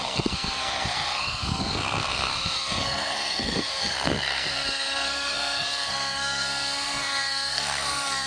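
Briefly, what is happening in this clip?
Curtis Youngblood Rave 90 radio-controlled helicopter flying aerobatics: its nitro engine and rotor blades give a continuous whine that keeps rising and falling in pitch.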